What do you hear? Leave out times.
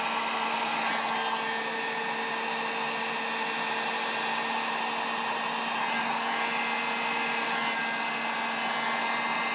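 Drill Master heat gun running steadily, a rush of hot air over a constant motor hum, as it shrinks heat-shrink tubing over a soldered wire splice.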